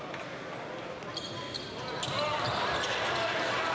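Live basketball game sound in an arena: a basketball bouncing on the hardwood court amid crowd noise, which grows louder about two seconds in as play resumes.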